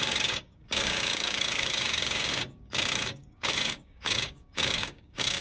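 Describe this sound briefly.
A 20V Ingersoll Rand cordless impact wrench hammers on a nut through a deep socket in repeated trigger bursts.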